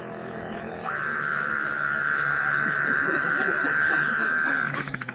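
A man's voice imitating a running generator: a steady low droning hum, joined about half a second in by a high, steady whine that holds for about four seconds and then stops.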